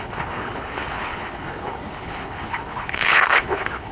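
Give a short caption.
Clothing handled at the waist as new combat trousers are fastened and adjusted: soft fabric rustling.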